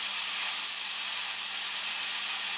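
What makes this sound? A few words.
hot air gun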